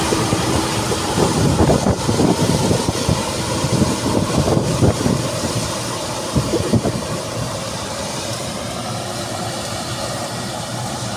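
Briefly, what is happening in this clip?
Claas Tucano 560 combine harvester running under load while harvesting.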